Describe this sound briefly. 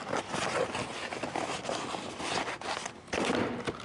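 A small cardboard box being handled and opened.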